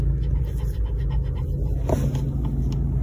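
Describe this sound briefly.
Newborn Pomeranian puppies suckling at their mother: soft smacking clicks over steady dog panting.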